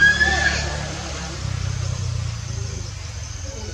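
A macaque gives a short, shrill squeal with falling pitch just after the start, over a low drone that grows louder about one and a half seconds in.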